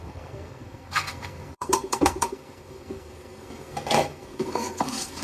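Steel ladle and utensils knocking and clinking against a metal cooking pot in a few separate short strikes, with a cluster of clatter about two seconds in and more near the end.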